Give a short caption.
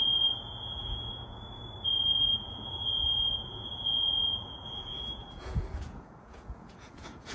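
A couple of thumps.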